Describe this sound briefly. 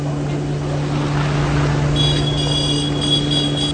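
Outdoor street crowd ambience under a steady low hum.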